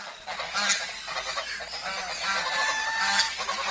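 Domestic goose honking, a run of loud, harsh honks with one longer, steadier call about three-quarters of the way through.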